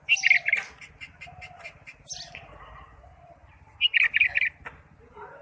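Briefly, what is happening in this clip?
Bulbul calling.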